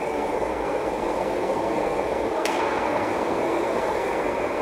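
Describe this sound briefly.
Kart engine idling steadily, heard as a dense, even rumble through the kart-mounted camera.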